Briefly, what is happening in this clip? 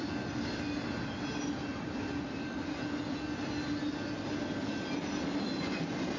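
Intermodal freight cars of a BNSF train, double-stack container cars and trailers on flatcars, rolling past at speed. Steady, loud rumble of wheels on rail with clickety-clack and a steady whining tone.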